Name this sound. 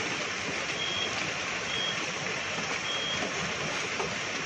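ambient noise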